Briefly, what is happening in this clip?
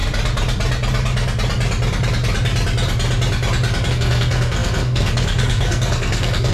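Harley-Davidson V-twin motorcycle engine running steadily as the bike is brought into the garage.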